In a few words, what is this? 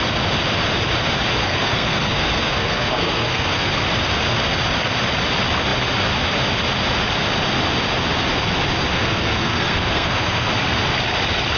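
running water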